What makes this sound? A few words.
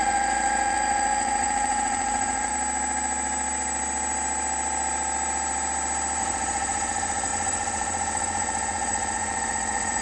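electric motor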